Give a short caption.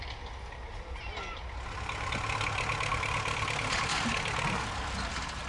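A vehicle engine running.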